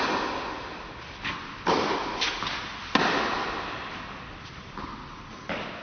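Tennis balls struck by rackets in a rally: three loud, sharp hits about a second or so apart, the first of them the serve and the loudest, with fainter hits and bounces between and after, each echoing in the enclosed hall.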